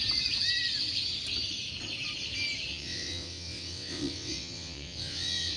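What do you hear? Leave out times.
Many caged canaries chirping and singing together in a dense, steady chorus of high trills.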